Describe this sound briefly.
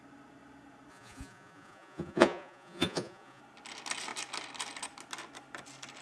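A couple of sharp knocks and a run of rattling clicks.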